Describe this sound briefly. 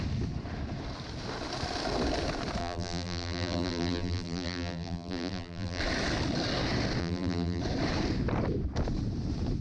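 Wind buffeting an action camera's microphone as a snowboard runs down a groomed piste, with the board's edge scraping and hissing over the tracked snow in repeated surges.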